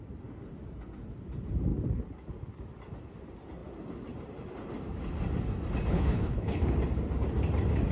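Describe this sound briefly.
New York City Subway 7 train of R188 cars arriving at a station.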